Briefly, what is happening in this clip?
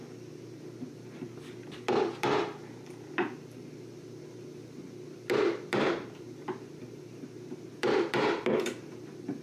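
A chisel being struck into a wooden beehive top, chipping out the wood inside a hole-saw cut.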